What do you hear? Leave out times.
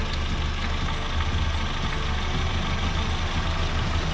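Honda Fit GD3's four-cylinder engine idling steadily with the air conditioning on and its compressor running, just after a refrigerant top-up meant to quiet the compressor's noise.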